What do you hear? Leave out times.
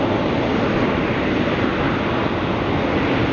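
Jet engines of an Airbus A380 running at taxi power: a steady, even rushing noise with no change in level.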